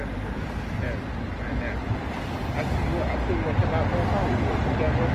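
Steady low rumble of road traffic, cars passing on a busy city street, with a voice talking faintly and indistinctly over it.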